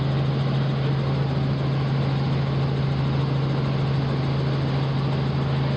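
Helicopter in flight, heard from inside the cabin: a steady, loud drone of engine and rotor with a strong low hum.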